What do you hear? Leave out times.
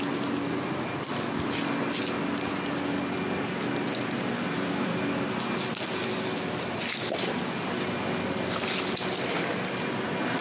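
Dry fallen leaves crunching and rustling in scattered, uneven bursts as a German Shepherd dog runs and pounces among them.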